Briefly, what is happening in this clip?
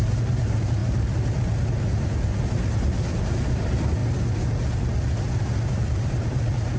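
Car driving along a road: a steady low rumble of engine and road noise.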